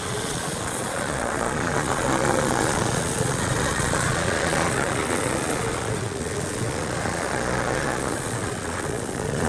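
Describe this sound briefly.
Murray Hard Drive 200cc off-road buggy engine running under way during a quick blast, its pitch and loudness rising and falling with the throttle.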